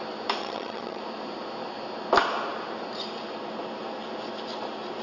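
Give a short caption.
A hand scraper chipping and scraping hardened concrete off the edges of a metal concrete pump piston held in a vise.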